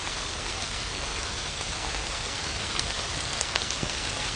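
Steady light rain falling, a soft even patter with scattered single drops tapping; a few sharper drop taps come near the end.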